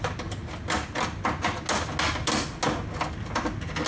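Plastic side cover of an HP LaserJet Pro 400 printer being worked loose by hand: about a dozen sharp, irregular plastic clicks and snaps, loudest just past the middle.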